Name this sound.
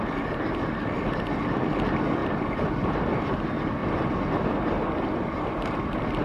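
vehicle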